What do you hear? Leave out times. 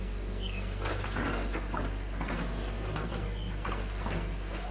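Hitachi 120 excavator's diesel engine running steadily under load, with a whine that rises and drops away as the boom and bucket move. The steel bucket scrapes and knocks over and over as it is drawn across wet mud.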